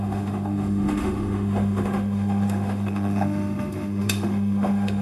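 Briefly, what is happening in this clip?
Midea front-loading washing machine tumbling a load of wet laundry in its wash cycle: a steady motor hum with the clothes churning and occasional light clicks against the steel drum.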